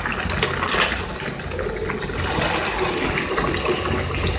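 Ragi burelu deep-frying in hot oil, sizzling and bubbling steadily as a metal slotted spatula presses them under the oil, with a short clink about a second in. The vigorous sizzle shows the oil is hot enough for the burelu to puff up.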